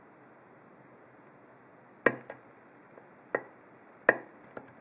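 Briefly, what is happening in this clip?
Lock picking a brass pin-tumbler cylinder: scattered small metallic clicks at irregular intervals, a few louder than the rest, as a long hook pick lifts the pin stacks under tension and pins set.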